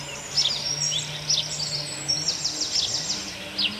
Chemin des Ronferons, Merville-Franceville-Plage, France - Birds and a pony
Birds and a pony during the Covid-19 pandemic, Zoom H3VR, Binaural